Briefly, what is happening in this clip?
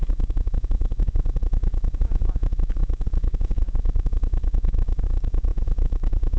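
Wind buffeting the microphone of a camera riding along on a mountain bike, heard as a loud, steady low rumble broken by rapid jolts and rattles from the rough dirt trail.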